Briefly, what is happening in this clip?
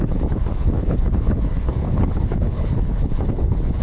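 Loud, steady wind buffeting a phone microphone held at an open window of a moving train, over the train's running noise.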